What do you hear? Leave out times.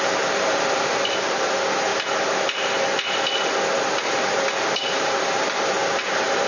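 Forging hammer striking steel carving-tool blanks in a fast, regular rhythm of blows.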